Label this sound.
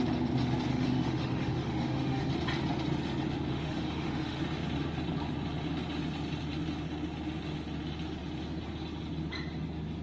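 diesel shunter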